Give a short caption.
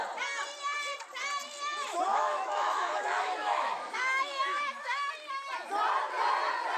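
A marching crowd of protesters, many of them women, shouting slogans together in loud, repeated bursts of many voices.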